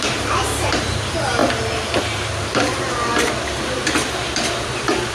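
A cooking utensil clicking lightly against the pan while a seafood and vegetable stir-fry is stirred, roughly two short clicks a second at an uneven pace.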